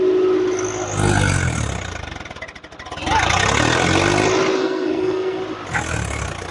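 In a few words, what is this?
tractor engine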